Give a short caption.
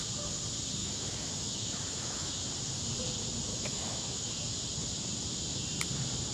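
Steady, high-pitched insect chorus droning without a break, with a few faint ticks now and then.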